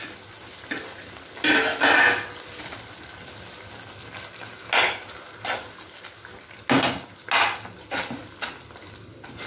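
A steel ladle stirring a thick cashew curry in a frying pan, scraping and clinking against the pan in a string of short, irregular strokes, over the faint sizzle of the simmering curry.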